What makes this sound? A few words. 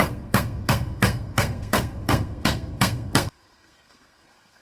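hammer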